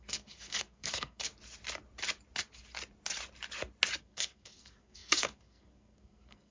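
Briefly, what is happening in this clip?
Tarot deck being shuffled by hand.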